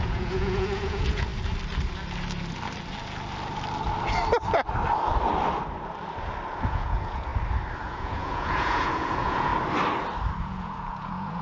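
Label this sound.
car engine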